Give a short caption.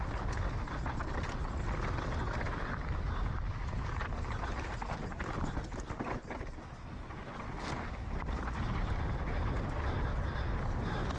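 Mountain bike descending a rough dirt trail at speed: tyres rolling over dirt and stones, with frequent knocks and rattles from the bike, and wind buffeting the camera microphone.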